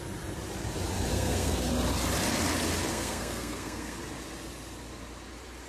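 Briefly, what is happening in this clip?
A vehicle passing on a nearby road.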